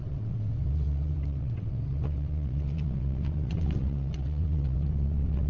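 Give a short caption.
Chevrolet Silverado 2500HD's 6.0-litre gas V8 heard from inside the cab, its pitch rising and falling several times as the truck moves back and forth plowing snow. Scattered light ticks throughout.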